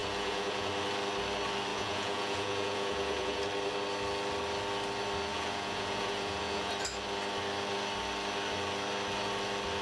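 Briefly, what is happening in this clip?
Bosch stand mixer running at a constant speed, a steady motor whine, its beater creaming butter and sugar in a stainless steel bowl.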